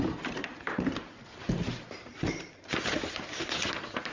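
H&M mail-order parcel bag being handled and opened: rustling and crinkling, broken by many sharp taps and clicks.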